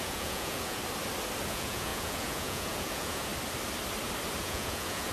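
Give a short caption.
Waterfall pouring down a rock chute into a plunge pool: a steady, unbroken rush of falling water.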